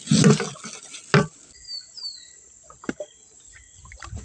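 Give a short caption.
Short rustling and knocking handling noises as the angler baits up in the wooden boat.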